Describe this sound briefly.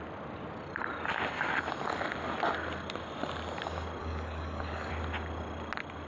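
Footsteps and rustling on dry twigs and leaf litter.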